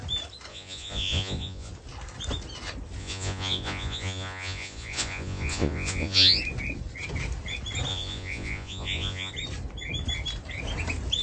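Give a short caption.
Red-crowned parakeets (kākāriki) feeding at a seed tray: scattered sharp clicks of seeds being cracked and shuffled, with strings of quick, high chirps several times.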